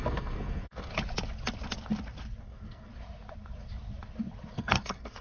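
Wind buffeting the microphone over water aboard a small fishing boat, a steady low rumble with scattered knocks and clicks. The sound cuts out abruptly for an instant about half a second in.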